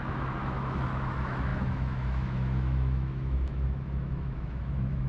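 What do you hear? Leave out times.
City street traffic.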